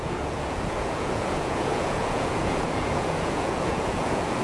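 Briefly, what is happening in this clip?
A cruise ship's churning wake in rough sea, a steady rush of water, with wind buffeting the microphone.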